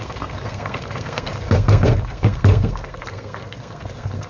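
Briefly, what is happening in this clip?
Pilau rice with chickpeas and potatoes bubbling in its cooking liquid in a pot, a steady boiling sound.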